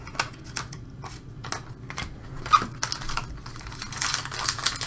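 Trading cards being shuffled and slid against each other in the hands, a string of small ticks and slaps. From about three seconds in, a foil card pack's wrapper crinkles as it is picked up and worked open.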